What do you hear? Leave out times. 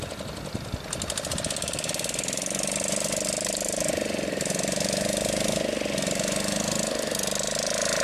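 An engine running steadily with a fast, even knocking beat.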